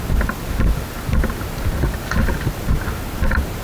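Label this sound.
footsteps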